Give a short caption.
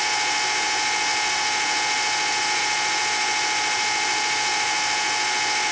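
Film projector running: a steady mechanical whine of its motor, with several held tones over an even hiss that never changes.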